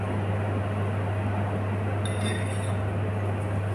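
A steady low hum throughout, with a faint rattle a little past two seconds in as dried basil is shaken from a plastic spice bottle. Near the end a single sharp clink of a metal spoon against the glass mixing bowl.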